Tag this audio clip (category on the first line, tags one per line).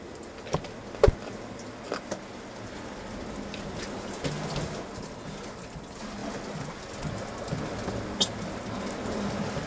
Soundscapes > Nature
storm
sea
weather
nature
rocks
field-recording
beach
water
rain